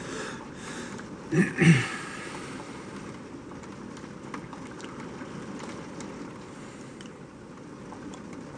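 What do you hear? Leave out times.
Steady rain falling.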